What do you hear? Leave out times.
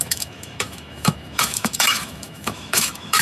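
A seasoning shaker shaken over steaks in a stainless steel tray, with metal tongs turning the steaks against the tray.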